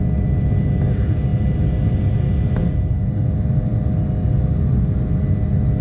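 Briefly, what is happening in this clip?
Cabin noise of an Embraer ERJ-175 jet under high thrust: a steady deep rumble with the humming drone of its GE CF34 turbofan engines over it, heard from inside the passenger cabin.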